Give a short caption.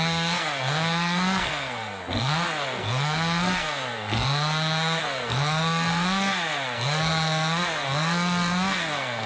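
Two-stroke Zenoah-clone chainsaw running at high revs while cutting wood.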